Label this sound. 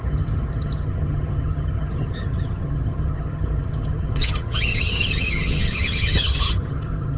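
fishing reel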